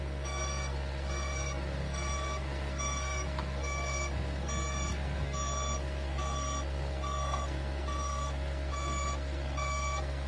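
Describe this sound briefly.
Hitachi ZX75US-3 excavator's diesel engine running steadily as the machine tracks up onto a truck bed.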